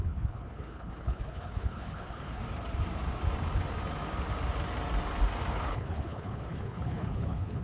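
School bus engine running as the bus drives slowly past close by, getting louder as it nears.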